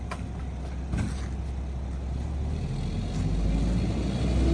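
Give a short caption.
McNeilus rear loader garbage truck cycling its packer.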